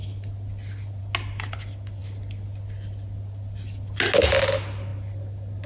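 Pipe shears cutting through plastic push-fit pressure pipe: a couple of faint clicks, then a quick run of sharp clicks ending in a crack a little over four seconds in as the blade goes through the pipe.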